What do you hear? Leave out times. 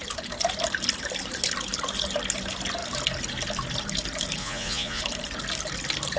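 Aquarium water trickling and bubbling steadily, with many small pops and splashes.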